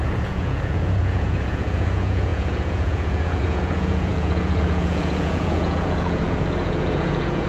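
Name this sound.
engine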